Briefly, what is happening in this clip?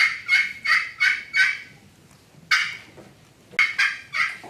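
Friction turkey call played by hand, giving a hen turkey's assembly call.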